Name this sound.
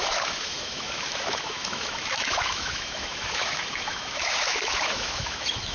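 kayak paddle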